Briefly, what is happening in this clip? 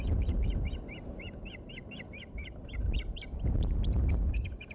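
Osprey calling from its nest.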